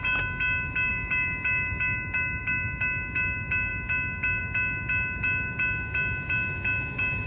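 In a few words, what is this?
crossing bell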